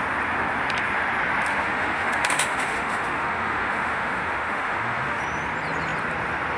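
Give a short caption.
Steady loud ambient hiss around a parked electric rail grinder car in a subway yard.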